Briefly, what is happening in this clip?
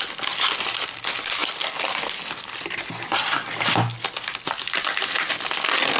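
Bubble-wrap pouches and a plastic anti-static bag crinkling and crackling as they are handled and pulled out of a cardboard box.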